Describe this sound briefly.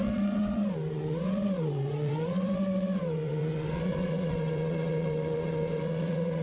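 FPV freestyle quadcopter's brushless motors and propellers whining, the pitch swooping up and down several times with the throttle.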